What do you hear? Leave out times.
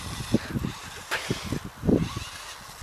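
Small electric 1:18 HB-P1801 RC rock crawler driving on a loose sandy slope.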